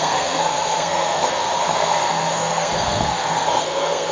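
Philips ThermoProtect hair dryer with a diffuser head running steadily, a continuous rush of blown air over a faint low motor hum, as it dries wet hair.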